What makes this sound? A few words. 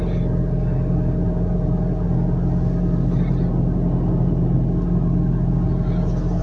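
car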